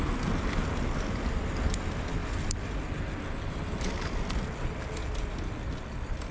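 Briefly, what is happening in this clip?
Riding noise from a scooter moving through city streets: steady wind and road rumble with scattered clicks and rattles from bumps.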